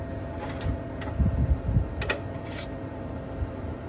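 Small clicks, light knocks and rustling from hands rummaging through small items, with a few soft low thuds near the middle, over a faint steady hum.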